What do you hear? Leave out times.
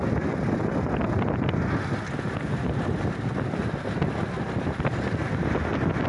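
Sonalika DI-50 RX tractor's diesel engine running steadily while driving, heard from on board.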